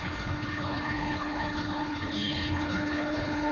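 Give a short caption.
CNC router spindle running steadily with a constant hum while its cutter mills letter grooves into a white plastic sheet.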